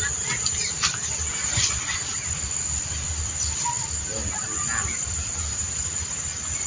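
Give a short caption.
Insects chirring steadily in a high, even drone, over a low rumble and a few faint clicks.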